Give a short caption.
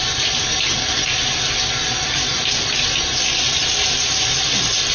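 Kitchen tap running steadily into a sink, the stream splashing over a fish being rubbed clean by hand.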